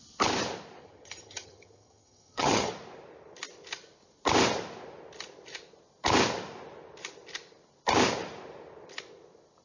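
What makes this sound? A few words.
shotgun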